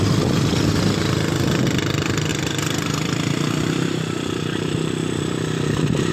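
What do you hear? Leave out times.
Motorcycle engine rising and falling in pitch as the throttle is opened and closed over and over, the bike ridden hard through tight turns around a cone course.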